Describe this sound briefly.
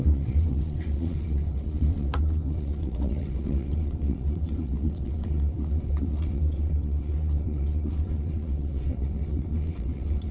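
Steady low rumble of an ICE high-speed train running, heard inside the passenger carriage.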